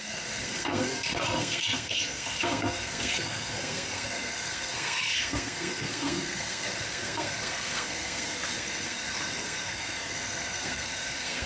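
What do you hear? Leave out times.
Washed rice rushing out of a large aluminium bowl into a pot of boiling water.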